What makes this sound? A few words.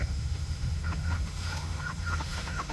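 rooster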